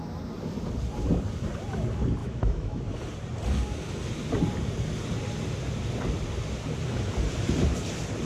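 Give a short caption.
Mack log flume boat on its ride: heavy wind buffeting the microphone during the run down.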